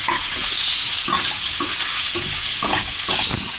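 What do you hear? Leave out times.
Sliced onions and ground spices sizzling in hot mustard oil in a kadhai while a metal ladle stirs them, scraping and tapping against the pan at irregular intervals.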